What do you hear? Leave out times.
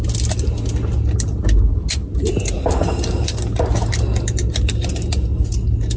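Small metal items being handled: scattered light clicks and clinks.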